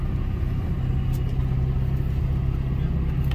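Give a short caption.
Steady low rumble of a car's engine and tyres, heard from inside the cabin as it drives slowly along a paved road.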